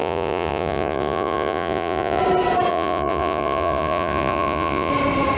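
BART train pulling into an underground station platform. Its running gear gives several whining tones that slide down in pitch as it slows, over a rumble that grows louder.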